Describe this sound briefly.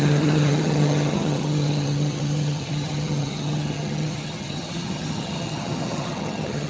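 Jet engines of a twin-engine Airbus A320-family airliner running at low power as it taxis and lines up on the runway.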